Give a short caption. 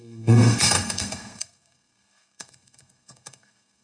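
Computer keyboard typing.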